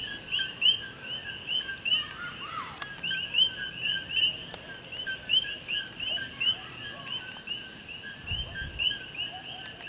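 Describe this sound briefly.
Night chorus of frogs and insects: rapid, evenly repeated chirps at two pitches over a steady high insect hum.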